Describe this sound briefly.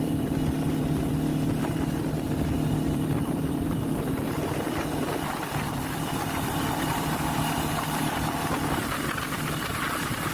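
Boat's outboard motor running at steady high throttle while towing a banana boat, over the rush of the wake and wind.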